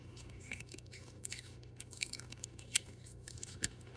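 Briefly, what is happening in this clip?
Close-up chewing and biting on the hard candy beads of a candy bracelet, with irregular crunches and clicks, over a steady low hum.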